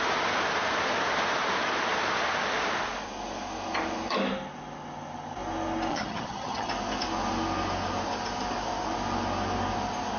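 Metal lathe running with a steady whirring noise that stops about three seconds in. A sharp knock follows, the loudest sound. Then a low machine hum with a few light metallic clicks as a small part is set into a collet chuck.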